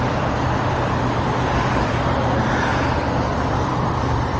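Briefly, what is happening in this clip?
Steady rumble of distant road traffic with a low engine hum under it.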